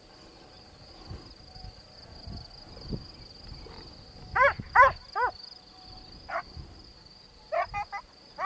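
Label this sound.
animal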